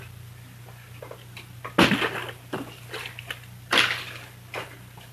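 A thrown object landing with one sharp knock about one and a half seconds in, followed by a few softer taps and rustles, over a low steady hum.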